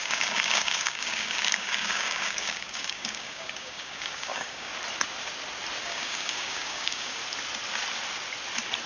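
Newspaper crinkling and rustling in the hands as it is used to grip and lift a hot clay cooking pot, with a few scattered faint ticks.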